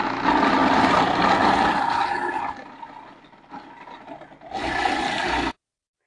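Electric food processor running with a steady motor whine while carrots are pushed through the feed chute onto the shredding disc. The noise drops low about halfway through, comes back loud for a moment near the end, then cuts off suddenly as the motor is switched off.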